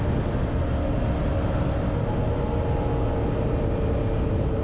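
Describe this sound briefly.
Suzuki V-Strom 650's V-twin engine running while riding.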